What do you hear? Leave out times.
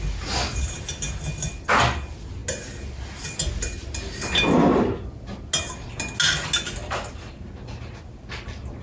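Kitchenware clatter: scattered clinks, taps and knocks of glass jars, a jar lid, a spoon and a small glass bowl on a counter and wooden cutting board.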